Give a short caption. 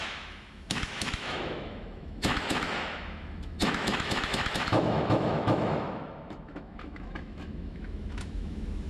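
Gunshots fired one after another.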